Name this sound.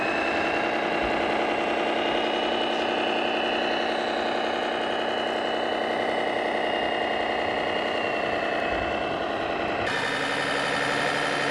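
RC truck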